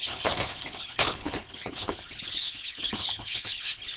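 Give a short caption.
Budgerigars chattering and chirping continuously, with a few sharp knocks scattered through.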